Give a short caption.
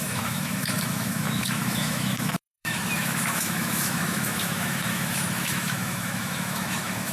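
A steady low motor hum, with scattered small clicks and rustles of hands picking apart grilled fish on banana leaves.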